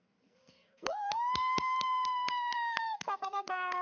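Hand clapping, about six claps a second, starting about a second in, over a long high-pitched cheering 'woo' that glides up at its start; near the end the voice drops to a lower held note.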